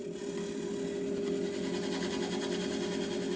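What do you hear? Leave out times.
Wood lathe running with a steady hum while a gouge cuts the spinning wood, peeling off shavings.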